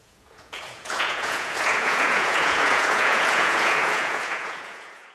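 Audience applauding, starting about a second in, swelling quickly, holding steady and fading out near the end.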